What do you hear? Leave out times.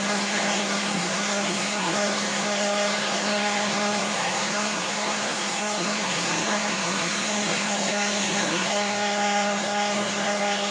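Two 240-watt electric palm sanders, a Wesco and a Mondial, running together on a thin crate-wood board, a steady motor hum with the rasp of sandpaper.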